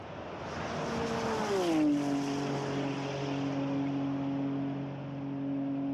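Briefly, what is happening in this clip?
A 1983 Porsche 930 Turbo's turbocharged flat-six engine approaching at high speed and growing louder.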